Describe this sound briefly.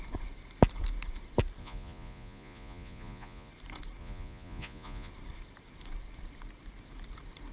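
Skis sliding and hissing over snow on a downhill run, picked up by a helmet-mounted camera, with wind on the microphone and scattered sharp clicks and knocks.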